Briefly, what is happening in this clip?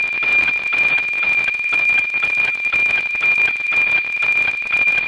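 NOAA-19 weather satellite's APT image signal on 137.100 MHz, FM-demodulated by an SDR receiver: a steady high-pitched tone over radio hiss, pulsing in a quick, even rhythm as each line of the picture is sent.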